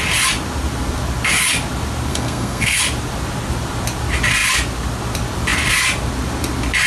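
Hand file rasping across a key blank in six short, light strokes about a second and a quarter apart, cutting down the marked positions while impressioning a key for a wafer lock.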